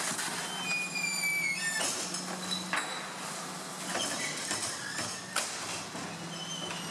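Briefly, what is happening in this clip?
Rear-loading garbage truck's engine running steadily.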